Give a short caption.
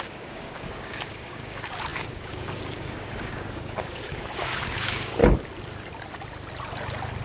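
Wind buffeting the microphone over the wash of small waves on the shore.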